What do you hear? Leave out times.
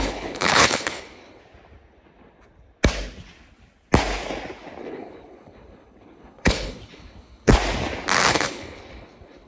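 A Pyro King Hot & Wild Roman candle firing its shots.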